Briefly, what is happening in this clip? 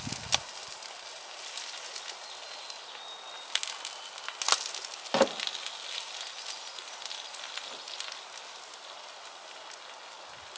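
Sausages and a fried egg sizzling on a hot flat-top griddle, a steady crackling fry.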